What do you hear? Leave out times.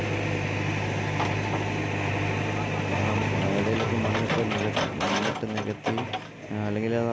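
Backhoe loader's diesel engine running steadily at a constant pitch.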